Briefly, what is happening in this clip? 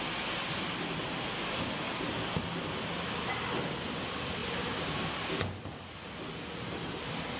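Wire-rack factory floor noise: a steady hissing machinery din with occasional knocks of metal.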